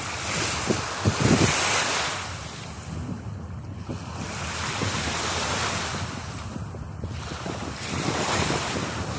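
Small sea waves washing and lapping in shallow water at the shoreline, swelling and fading every few seconds, with wind rumbling on the microphone.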